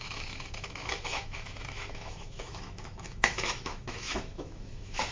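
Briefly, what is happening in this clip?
Scissors cutting along a curved line through a folded sheet of paper: a run of short snips and paper crackles.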